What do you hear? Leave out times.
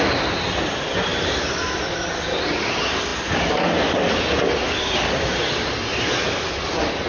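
Radio-controlled short course trucks racing: a steady wash of motor and tyre noise, broken by several sharp knocks.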